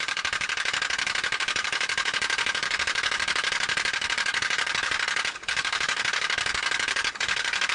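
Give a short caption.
Pop-pop (putt-putt) boat's small brass steam engine running, a rapid, steady popping.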